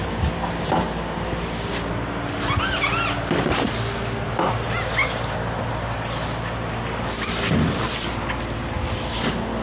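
Rubber floor squeegee pushed through floodwater across a tiled floor: wet swishing strokes with several sharp knocks as it strikes the floor. A few short high squeaks come about two and a half seconds in.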